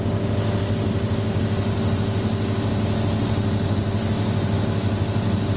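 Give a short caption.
Cessna 172's piston engine and propeller running at steady cruise power, heard from inside the cockpit: an even, unchanging drone with a strong low hum.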